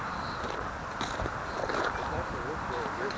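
Footsteps on gravel and dry grass, a few faint irregular crunches over a steady outdoor hiss.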